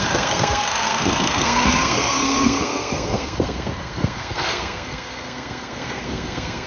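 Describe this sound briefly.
Peterbilt 520 automated side-loader garbage truck running and driving past on its diesel engine, with several sharp air-brake hisses along the way.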